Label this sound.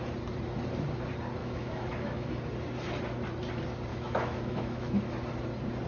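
laundry machine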